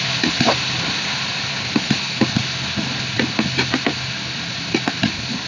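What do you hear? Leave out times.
Metal spatula scraping and clicking against a wok as garlic cooks in oil.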